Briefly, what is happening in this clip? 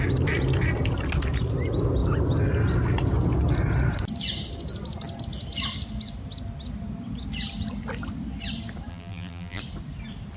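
Birds chirping and calling, with short high trills and quick runs of repeated notes.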